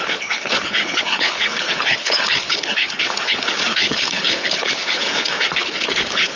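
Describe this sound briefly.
Shiba Inu dog panting hard on a hot uphill climb.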